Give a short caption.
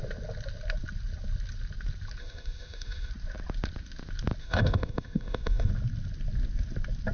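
Muffled underwater sound picked up by a GoPro in its waterproof housing: a low rumble of moving water with scattered clicks.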